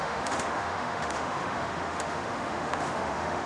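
Steady outdoor background noise of road traffic, with faint short crunches about every second from footsteps on gravel.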